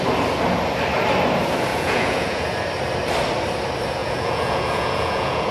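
Steady machinery noise of a metalworking shop, with one brief knock about three seconds in.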